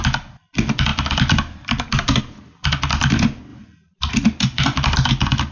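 Typing on a computer keyboard: four runs of quick keystrokes with brief pauses between them.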